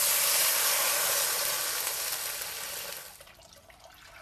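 Water poured from a glass jug into a stainless-steel wok of hot oil with fried ginger and swordfish, sizzling and splashing loudly at first. The hiss dies down about three seconds in, leaving a softer pour.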